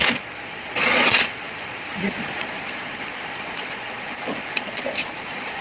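Two brief bursts of a small handheld rotary grinder biting on the crankcase of a Honda GX390 engine, about a second apart, followed a few seconds later by a few faint metallic clinks.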